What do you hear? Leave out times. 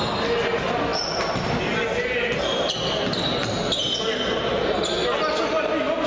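Sound of a basketball game in a large gym: voices echoing in the hall and a ball bouncing on the hardwood court.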